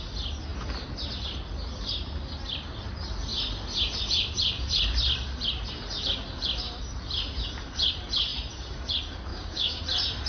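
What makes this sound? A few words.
bird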